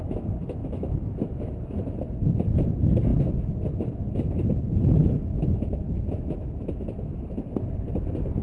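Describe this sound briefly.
Model train running along garden track, heard from on board: a loud, steady rumble of wheels and drive on the rails with scattered clicks at the rail joints.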